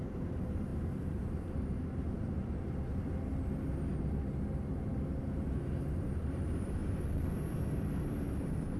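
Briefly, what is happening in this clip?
MCI D4000 transit coach's Detroit Diesel Series 60 engine running steadily, heard on board while under way, a constant low drone with road rumble.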